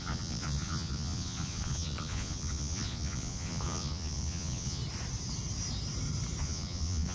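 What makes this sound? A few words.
dog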